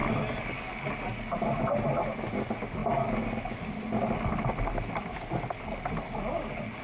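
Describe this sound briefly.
Wind and water noise aboard the Dufour 45e racing yacht under sail.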